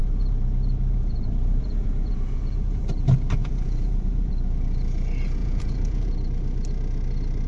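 A vehicle's engine idling, heard from inside the cabin, a steady low hum. A few short clicks and a knock come about three seconds in.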